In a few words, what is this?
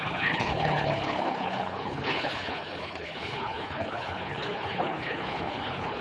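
street traffic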